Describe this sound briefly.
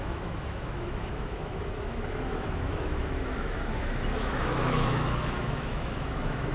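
Road traffic on a city street: a steady wash of passing vehicles.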